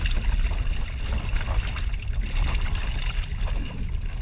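Water trickling and dripping off a wet cast net into the bottom of a boat, with a few small knocks and a steady low rumble underneath.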